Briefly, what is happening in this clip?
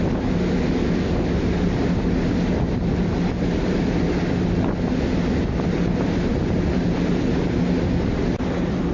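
Wind rushing over and buffeting the microphone on a car ferry's open upper deck at sea, over a steady low hum from the ship.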